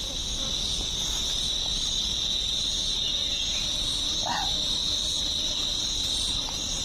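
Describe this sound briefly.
Steady high-pitched chorus of forest insects.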